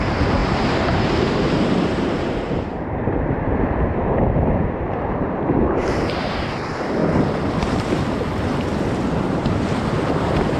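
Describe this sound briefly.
Whitewater rapids rushing and churning loudly right around a kayak, with wind buffeting the microphone.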